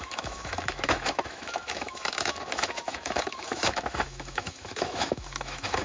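Clear plastic blister packaging of a die-cast car 5-pack being flexed and pulled off its cardboard backing by hand: a dense run of irregular crinkles, crackles and snaps, the sharpest about half a second in.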